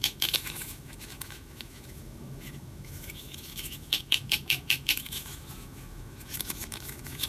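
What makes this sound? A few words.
clicks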